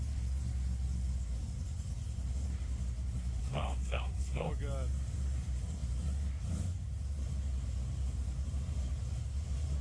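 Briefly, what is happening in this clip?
1973 Plymouth Duster's engine running steadily just after a cold start, a deep, even sound that holds without change.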